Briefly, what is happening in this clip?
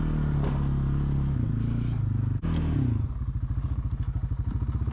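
1999 Honda FourTrax 300 ATV's single-cylinder four-stroke engine running as it is driven, its pitch rising and falling several times as the throttle is worked.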